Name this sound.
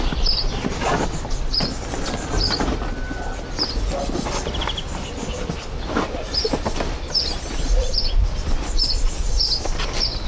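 bird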